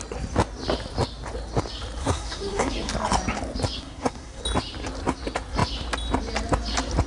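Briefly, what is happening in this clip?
Close-miked chewing of a mouthful of crisp lettuce and spicy squid salad.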